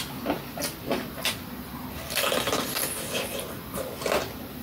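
Bites and chewing of crispy-crusted fried chicken: scattered short crunches and mouth sounds, the loudest burst of crunching about halfway through and another sharp crunch near the end.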